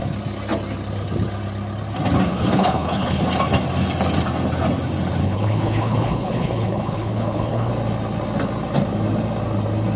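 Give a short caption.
JCB 3DX backhoe loader's diesel engine running under working load.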